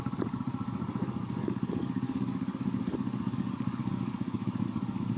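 Pit bike engine running steadily at low revs, an even fast pulsing with no revving, with two sharp clicks about half a second and nearly one and a half seconds in.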